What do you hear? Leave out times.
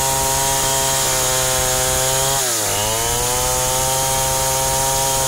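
Long-bar two-stroke chainsaw running at high revs while ripping lengthwise along a log.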